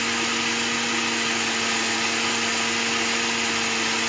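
Electric blender motor running at a steady speed, grinding flaxseeds into powder in its grinder jar: an even motor hum with a hiss of seeds whirling against the jar.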